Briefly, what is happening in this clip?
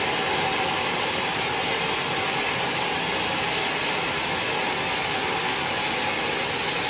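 Band sawmill blade ripping lengthwise through a large log, with the saw's motor running under load. The sound is a steady, even whir of cutting throughout.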